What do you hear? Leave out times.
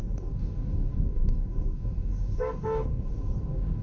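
Steady low rumble of a car driving in city traffic, heard from inside the car.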